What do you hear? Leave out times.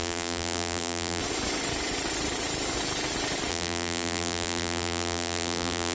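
A 3/8-inch pneumatic air gun runs on the lower control arm bolts, giving them their final tightening with the car resting on its wheels so the bushings are not left in a bind.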